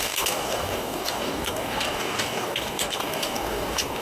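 Sharp clicks and clatters of cooked scallop shells being pried open and handled, over a steady hiss. The loudest clicks come in the first half-second, then sparser ones follow.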